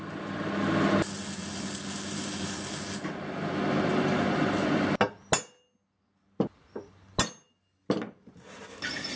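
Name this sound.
metalworking machines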